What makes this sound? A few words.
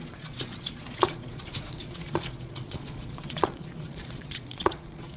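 footsteps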